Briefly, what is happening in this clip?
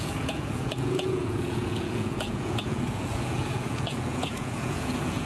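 Hot roasting sand scraping and rasping against a wide metal pan as a flat metal scraper sweeps sand and peanuts into a perforated sieve pan, sifting the roasted peanuts out of the sand. Scattered light clicks of the tool and nuts on the metal sound over a steady low rumble.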